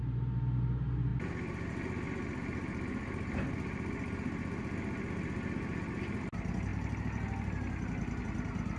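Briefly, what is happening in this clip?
Wood-Mizer hydraulic band sawmill's engine running steadily.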